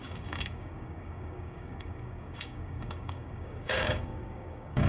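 Plastic snack wrapper crinkling in short bursts as a pastry is pulled out of it, then one sharp clack just before four seconds in. A steady loud rushing noise starts abruptly near the end.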